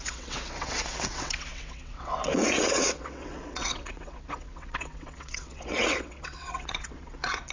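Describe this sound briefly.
Close-miked eating sounds: chewing and wet mouth clicks, with a metal spoon scraping and clinking against a ceramic bowl.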